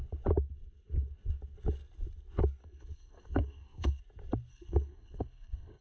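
Footsteps of an airsoft player walking, about two steps a second, each step a dull thump.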